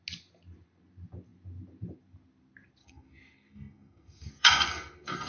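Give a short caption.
Close chewing with soft clicks of a spoon on a plate.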